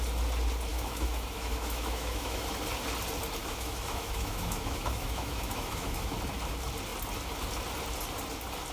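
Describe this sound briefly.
Light rain falling.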